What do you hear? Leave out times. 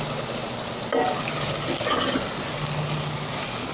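Wooden spoon stirring chicken and spice paste frying in oil in a stainless steel pot: a faint sizzle with scattered knocks and scrapes of the spoon against the pot.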